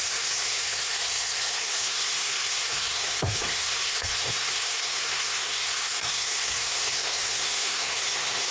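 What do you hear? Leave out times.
Chopped onion frying in hot oil with cumin seeds in a steel kadai, a steady sizzling hiss.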